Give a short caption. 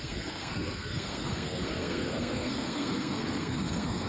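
Waterfall in heavy flood, a steady, loud rush of water pouring down a rock face and over a concrete step. Low gusts of wind buffet the microphone now and then. The heavy flow is what has closed the falls to bathers.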